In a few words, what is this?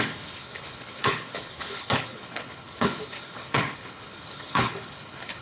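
basketball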